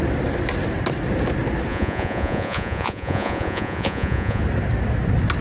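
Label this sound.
skateboard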